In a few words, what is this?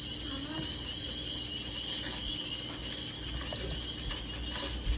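trill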